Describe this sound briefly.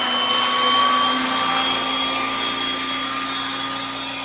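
ALIGN T-REX 550X electric RC helicopter.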